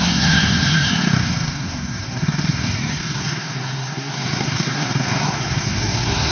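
Several small motorcycle engines running as the bikes ride over spread dried sesame plants to thresh them. About half a second in, one engine's pitch rises and then falls.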